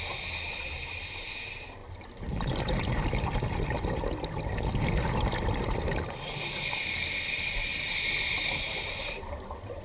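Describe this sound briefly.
Scuba diver breathing through a regulator underwater: a hissing inhale through the demand valve.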